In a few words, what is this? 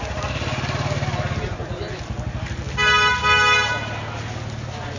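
car horn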